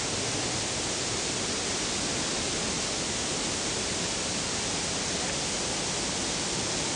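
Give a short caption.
Steady rushing of a waterfall: an even, unbroken hiss of falling water.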